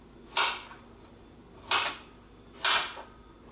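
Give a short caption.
Chef's knife cutting eggplants on a cutting board.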